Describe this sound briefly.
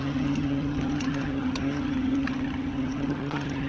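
A motor vehicle on the move.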